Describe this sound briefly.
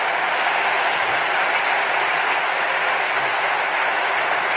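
Audience applauding, a steady and sustained round of clapping that does not let up.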